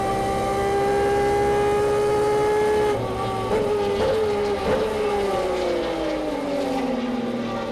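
Turismo Carretera race car engine at high revs, holding a steady pitch for about three and a half seconds, then dropping gradually in pitch over the last few seconds as the revs come down.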